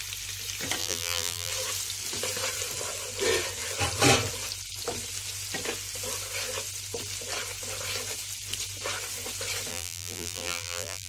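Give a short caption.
Chopped onion and garlic sizzling in hot oil in a non-stick pan, stirred with a wooden spatula that scrapes across the pan.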